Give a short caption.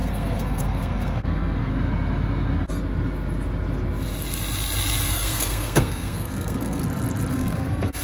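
Pot of water at a rolling boil with spaghetti in it: a steady bubbling hiss.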